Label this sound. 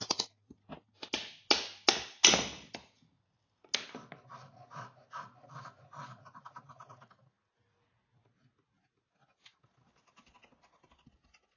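scraping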